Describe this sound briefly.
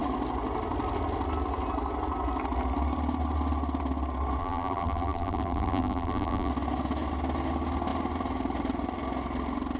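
Royal Enfield Himalayan's single-cylinder engine running as the motorcycle rides along.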